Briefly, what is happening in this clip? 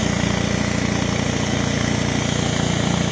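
Pressure washer running steadily while an 18-inch RIDGID surface cleaner is pushed over concrete, its spinning spray jets hissing against the slab under the hood.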